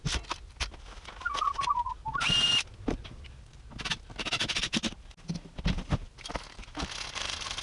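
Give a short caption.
Cordless impact driver driving long wood screws through cabinet backs into wall studs, in several bursts of rapid hammering clicks with pauses between.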